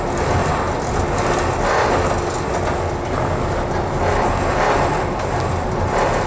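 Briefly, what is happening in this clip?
Cabin noise inside the Kirakira Uetsu, a 485-series electric train, running on the rails: a steady rumble and hum with scattered clicks, squeaks and rattles as it slows into a station.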